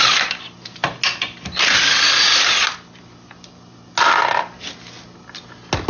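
Half-inch Bauer cordless impact wrench spinning off lug nuts that were cracked loose beforehand, in two runs of about a second each, with sharp metal clicks between them and a short metallic clatter about four seconds in.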